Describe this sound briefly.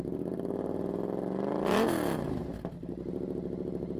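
Yamaha MT-07 parallel-twin engine through an SC Project aftermarket exhaust, revved repeatedly from idle.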